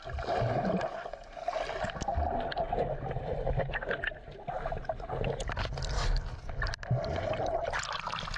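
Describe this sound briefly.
Muffled underwater sound from a submerged action camera: water rushing and gurgling around the housing, with scattered low knocks.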